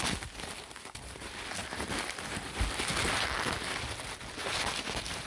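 Bubble wrap and plastic packaging rustling and crinkling as it is pulled open by hand, with sharp crackles at the start and a louder stretch of rustling about three seconds in.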